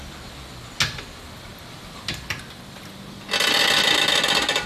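Hydraulic floor jack being pumped to raise the rear of the car: a single click about a second in, then from about three and a half seconds a fast, dense mechanical clatter.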